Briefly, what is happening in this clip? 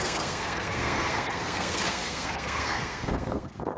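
Two coupled SNCF Z 27500 AGC electric multiple units pass close by at speed. A high steady tone fades as they come in.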